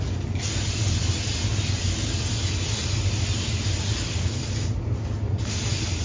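Cooking oil spray hissing onto bread on a baking sheet, greasing it so the bread won't stick. There is one long burst of about four seconds starting about half a second in, a short break, then another burst.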